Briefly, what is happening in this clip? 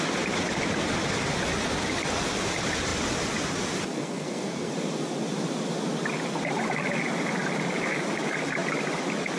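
Ocean surf washing in over the sand in a steady rush, with scattered faint crackles.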